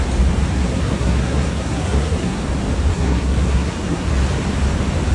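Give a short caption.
Wind buffeting the microphone as a steady, uneven rumble.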